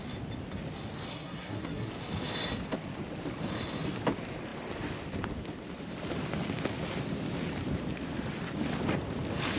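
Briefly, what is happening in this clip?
Wind buffeting the microphone over the rush of sea water along a sailing yacht's hull while it sails under its genoa.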